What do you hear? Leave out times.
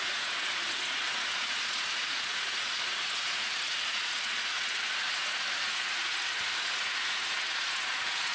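HO-scale model freight train rolling past close by, a steady rattling clatter of its wheels on the track.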